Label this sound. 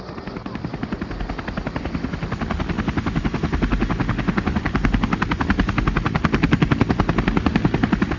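helicopter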